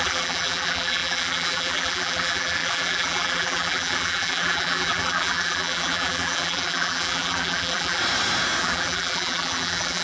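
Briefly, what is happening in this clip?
Boeing 747 Classic's four turbofan engines running, a broad rush with steady high whining tones, growing gradually louder.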